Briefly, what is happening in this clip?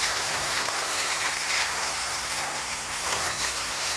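Skis gliding fast over crusted spring snow behind a pulling dog, a steady scraping hiss.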